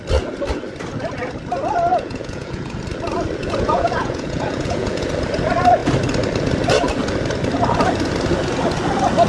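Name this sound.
chainsaw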